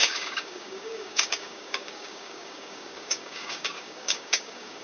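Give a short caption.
Scattered light clicks and knocks of a black plastic mop hinge mechanism being handled and screwed by hand onto a metal furniture flange on a chipboard tabletop.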